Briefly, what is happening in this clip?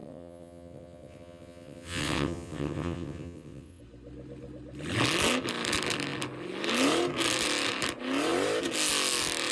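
Supercharged 4.6 L DOHC V8s of 2003–04 Ford Mustang SVT Cobras idling and being revved in quick blips through aftermarket exhausts, each rev rising and falling fast.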